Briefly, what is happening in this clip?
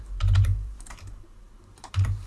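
Computer keyboard being typed on in short irregular bursts of keystrokes, many with a dull low thump.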